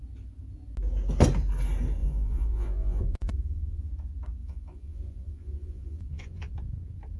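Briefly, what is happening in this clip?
Trim router running in a small router table.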